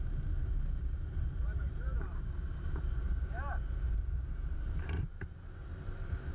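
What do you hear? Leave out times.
Can-Am Commander 1000 side-by-side's V-twin engine running under way, a steady low rumble heard from inside the cab behind the full windshield.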